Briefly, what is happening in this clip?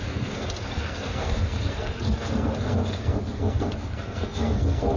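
Continuous low rolling thunder over steady rain.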